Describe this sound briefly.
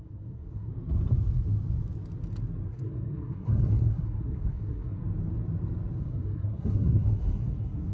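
Steady low rumble of a car driving on city streets, heard from inside the car, with a few louder swells.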